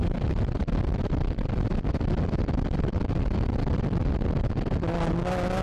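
Motorcycle riding at highway speed: steady wind rush over the microphone over the low drone of engine and road.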